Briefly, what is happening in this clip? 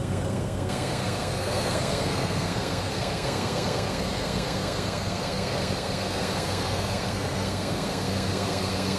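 A single-engine light aircraft's piston engine and propeller drone steadily, heard from inside the cabin during the approach to land. The engine note shifts a few times along the way.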